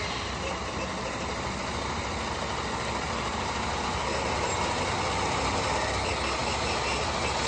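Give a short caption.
Diesel engine of a Freightliner Cascadia semi truck running at low speed as the tractor-trailer is slowly maneuvered and backed, a steady drone.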